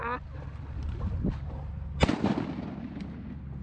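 One shotgun shot about two seconds in, a sharp crack that trails off in an echo. A short duck quack comes just at the start.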